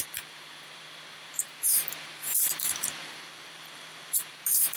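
A few faint computer mouse clicks, short and sharp, scattered through quiet room tone with a low steady hum.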